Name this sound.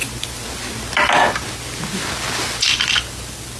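objects knocking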